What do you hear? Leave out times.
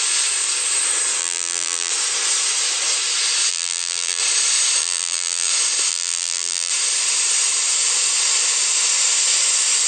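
Eastwood VersaCut plasma cutter cutting through a thick steel beam at full power: a steady, loud hiss of the compressed-air arc blowing molten metal through the cut. It starts abruptly as the torch fires and holds level throughout.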